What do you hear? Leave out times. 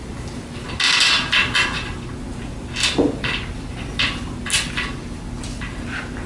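Bicycle tire being pulled off a wheel rim by hand: scattered scrapes and clicks of the tire bead against the rim.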